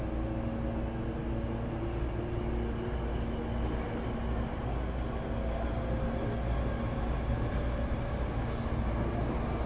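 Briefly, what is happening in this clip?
Hankyu 8300 series electric train running, heard from inside the car: steady rumble of wheels on rail under a constant hum from the running air conditioning.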